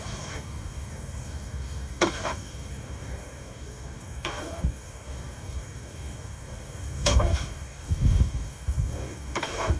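A flat paddle scraping and turning a mound of steamed sticky rice on a wooden tray, one short stroke about every two seconds, as the rice is spread and turned to cool. A few dull low thumps near the end.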